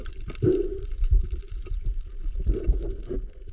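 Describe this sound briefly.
Muffled underwater sound picked up through a camera housing: water sloshing and gurgling as a steady low rumble.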